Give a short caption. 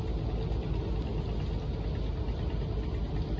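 A boat's engine running with a steady low drone.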